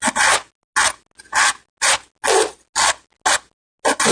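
Hand nail file rasping back and forth on the edge of an acrygel nail extension in about nine short strokes, roughly two a second, thinning and refining the built nail.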